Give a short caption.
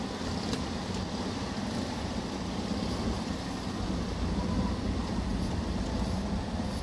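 WWII BMW R75 and Zündapp KS 750 sidecar motorcycles, their 750 cc flat-twin engines running steadily on the move.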